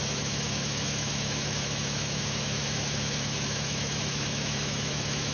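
Sawmill machinery running steadily: a constant low hum with a high hiss, unchanging throughout.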